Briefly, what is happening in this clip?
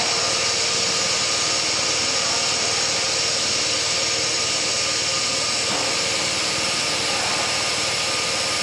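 1000 mm bubble film making machine running: a steady mechanical whir and hiss with several constant tones.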